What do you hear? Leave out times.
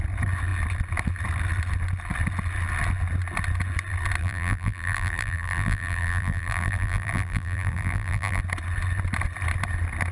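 Mountain bike riding fast over a rough forest trail, heard through a camera clamped to the seatpost: a constant low rumble of wind and frame vibration with frequent clicks and knocks as the bike rattles over bumps.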